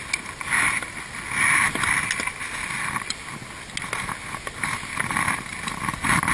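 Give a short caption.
Gear being handled in and around a kayak's round deck hatch: irregular swishing and rustling.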